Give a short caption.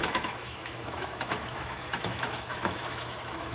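A wooden spoon stirring okra in an aluminium cooking pot, knocking and scraping irregularly against the pot, over a low sizzle.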